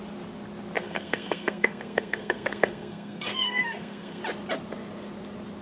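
A parrot making a quick run of about a dozen sharp clicks, then a short pitched call that falls in pitch, followed by two more clicks.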